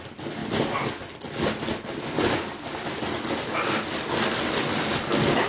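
Rustling with light clicks and knocks as a parrot toy made of wooden and cardboard chew pieces strung on rope is picked up and handled.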